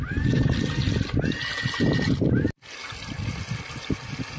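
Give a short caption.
JJR/C amphibious 4x4 RC truck churning through muddy creek water: the tires slosh and splash while the electric motors whine, the whine rising in pitch with each of three throttle bursts.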